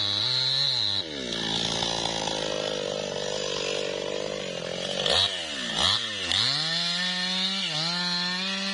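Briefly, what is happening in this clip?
New West 628 two-stroke chainsaw cutting into the trunk of a lamtoro (leucaena) tree. Its engine note sags and recovers again and again as the chain bites into the wood.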